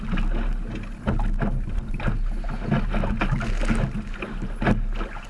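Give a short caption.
Wind buffeting the microphone on a small Optimist sailing dinghy, with water rushing and splashing against the hull as it sails through choppy water. The noise is loud and unsteady, with a constant low rumble and many small splashes and knocks.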